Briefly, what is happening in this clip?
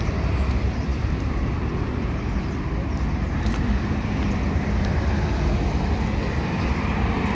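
City street traffic: a steady wash of cars and other motor vehicles going by.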